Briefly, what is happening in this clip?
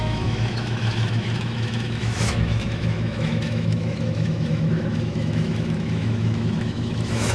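Battery-powered TrackMaster toy train motor whirring steadily as the engine runs along plastic track, with a few sharp clicks as it passes over track joints.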